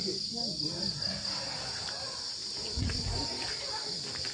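Steady high-pitched chirring of insects, with a brief low thump about three seconds in.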